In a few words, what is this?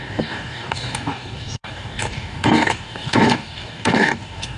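fowl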